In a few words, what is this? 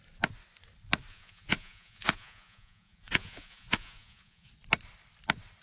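machete chopping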